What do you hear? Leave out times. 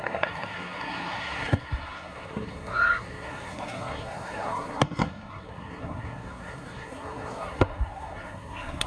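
Aerial firework shells bursting overhead.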